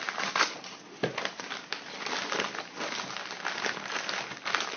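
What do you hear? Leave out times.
Crumpled printed-paper wrapping being pulled and torn off a long package: a continuous rustle and crinkle of paper with several sudden louder crackles.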